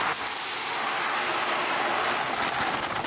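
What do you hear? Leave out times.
Soybean seed pouring from a paper bag into the seed box of an International 620 grain drill.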